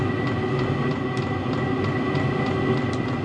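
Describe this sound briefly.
Portable diesel air heater running.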